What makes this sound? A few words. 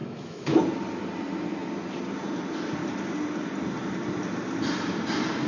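woodworking machine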